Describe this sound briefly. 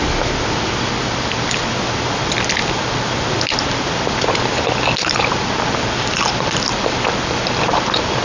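Close-miked mouth chewing bowtie pasta in tomato sauce with spicy Italian sausage: soft wet clicks and smacks scattered all through.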